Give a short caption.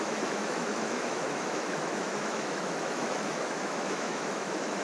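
River current rushing over a shallow rocky riffle: a steady, even rush of water.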